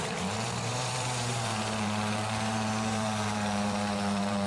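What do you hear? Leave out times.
Gasoline-powered pro stock pulling tractor's engine running loud and high-revving.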